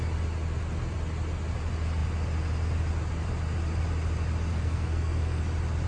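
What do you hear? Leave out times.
Steady in-cabin noise of a car driving on a wet, snowy road: a low engine and road drone with tyre hiss.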